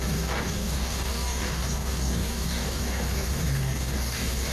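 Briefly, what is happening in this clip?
Horizontal directional drilling machinery running steadily, with a low engine hum under a rushing of water.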